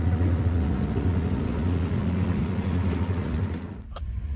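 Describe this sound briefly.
Canadian Pacific diesel-electric locomotives passing close by, their engines running with a steady low rumble.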